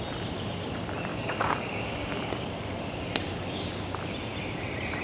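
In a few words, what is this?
animal call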